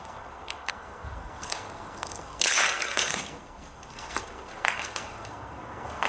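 Footsteps crunching over rubble and broken plaster on a debris-strewn floor: scattered crackles and snaps, with one louder, longer crunch about two and a half seconds in.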